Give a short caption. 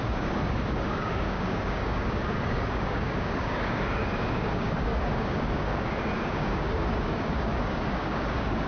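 Steady rush of water in a Hopkins log flume channel as the log boat floats along through an enclosed tunnel.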